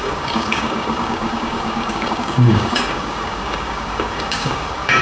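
Eating at a table: forks and knives lightly clicking on plates, with wet chewing sounds. A short hum-like voice sound about two and a half seconds in and a louder one near the end.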